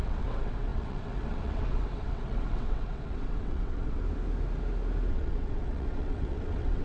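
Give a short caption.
Steady low rumble of a moving vehicle.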